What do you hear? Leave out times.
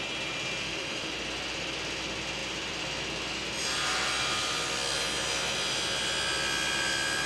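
SawStop cabinet table saw running with its blade tilted to 45 degrees, ripping a bevel along a plywood leg blank.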